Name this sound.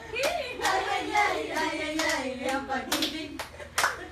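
hand clapping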